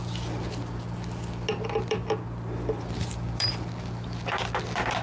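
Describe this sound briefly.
Light metal clinks and taps from handling the DF64P grinder's steel bottom burr and burr carrier.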